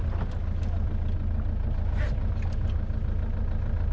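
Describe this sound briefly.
Rhea 750 Timonier motorboat's engine running steadily at low revs, a constant low hum, with a few sharp clicks and knocks now and then.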